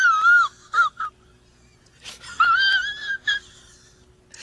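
Cat meowing: a long wavering meow, two short chirping meows about a second in, then another drawn-out meow about two and a half seconds in.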